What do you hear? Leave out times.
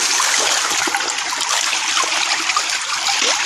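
Small shallow spring-run creek trickling steadily over its bed, with scattered sharp crunches and crackles of dry leaf litter being stepped on.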